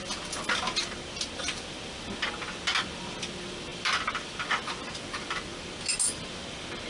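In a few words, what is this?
drill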